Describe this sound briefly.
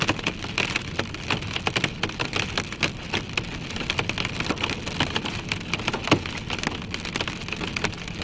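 Heavy rain pelting a moving vehicle's roof and windshield, heard from inside the cab: a dense, steady patter of sharp drop impacts, with one louder knock late on.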